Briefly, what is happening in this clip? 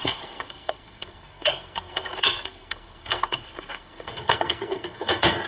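Plastic freezer parts being handled: the evaporator cover panel and its clips knocked, shifted and clicked by hand, giving scattered clicks and knocks with rustling in between.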